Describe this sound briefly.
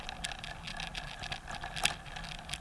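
Mountain bike ridden fast along a dirt singletrack, heard through a camera mounted on the handlebar: steady rumble of tyres and drivetrain, broken by frequent sharp rattles and clacks as the bike jolts over bumps.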